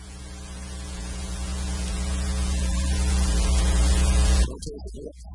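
Electrical mains hum with a buzzing hiss on the audio feed, swelling steadily louder and then cutting off suddenly about four and a half seconds in.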